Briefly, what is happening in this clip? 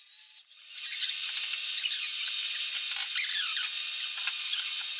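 Hand-ground HSS fly cutter on an Induma horizontal mill cutting a tooth slot into a solid brass escapement blank: a high-pitched cutting screech with wavering squeals.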